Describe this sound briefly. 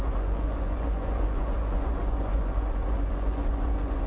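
Semi truck heard from inside the cab while cruising: a steady low diesel engine and road rumble with a faint droning tone.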